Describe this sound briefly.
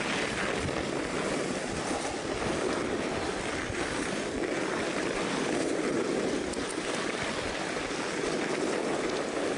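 Steady rolling noise of a fat bike riding over a packed-snow trail: wide tyres on snow, with small rattles and knocks throughout.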